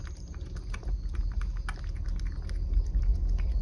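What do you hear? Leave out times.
Cat licking and eating a lickable paste treat from a bowl: a steady run of small wet clicks and smacks of tongue and mouth.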